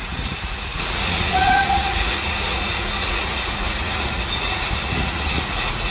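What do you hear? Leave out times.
Freight train of log-loaded wagons moving on the station tracks.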